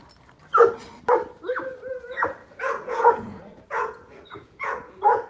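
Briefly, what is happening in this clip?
Two large dogs, a white Dogo Argentino and a Presa Canario, play-fighting.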